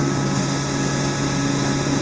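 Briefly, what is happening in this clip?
Mikron HPM 600 HD machining centre full-slot milling 16MnCr5 steel with a 16 mm four-flute carbide end mill held in a FAHRION CENTRO P precision collet chuck: a steady cutting hiss.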